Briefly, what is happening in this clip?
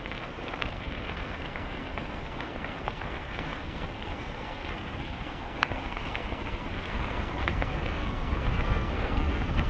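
Riding noise from a bicycle picked up by a GoPro: wind buffeting the microphone and tyres rolling on the path, with small clicks and rattles.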